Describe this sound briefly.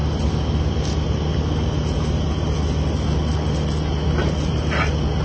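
Hose spraying a steady jet of water, hissing over a low steady hum, while a dog bites at the stream.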